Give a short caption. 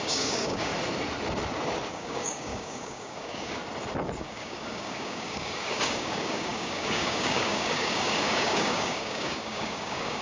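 Container freight train hauled by an EF210 electric locomotive passing through a station without stopping: wagon wheels rumbling and clattering over the rails.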